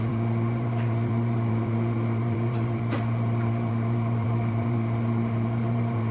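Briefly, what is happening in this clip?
Jenn-Air dishwasher running a rinse-only cycle: a steady hum from its wash pump motor.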